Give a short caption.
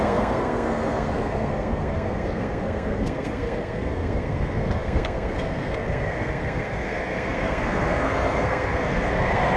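Steady rushing wind on the microphone of an electric bike riding at speed, mixed with road traffic alongside.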